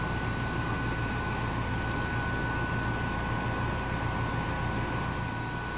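Steady ventilation or air-handling hum and hiss, with a low drone and two faint steady tones, unchanging in level throughout.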